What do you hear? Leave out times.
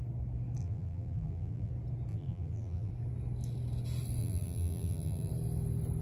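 Low, steady electrical hum from an amplifier test bench while a car amplifier runs a one-ohm burst test into a dummy load.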